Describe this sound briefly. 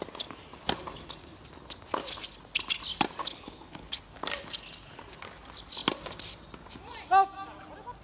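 Tennis rally on a hard court: a series of sharp pops from the ball being struck by rackets and bouncing, along with players' footsteps.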